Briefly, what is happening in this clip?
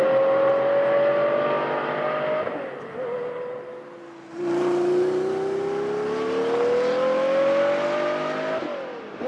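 Montecarlo BRC GT race car's 6-litre Audi W12 engine, running on LPG, accelerating hard through the gears: the pitch climbs in each gear and drops sharply at each upshift, several times over.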